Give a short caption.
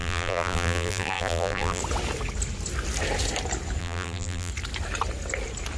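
Hands digging into wet paddy mud at a field-crab burrow: scattered squelches, slaps and small splashes over a steady low rumble.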